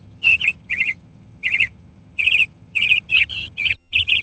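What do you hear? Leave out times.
Bird chirping in quick, high trills broken by short pauses.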